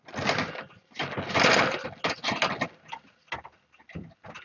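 Household handling noises as someone comes into the room: two rushing, rustling sounds in the first two seconds, the second the loudest, then a run of short knocks and taps of footsteps and things being moved.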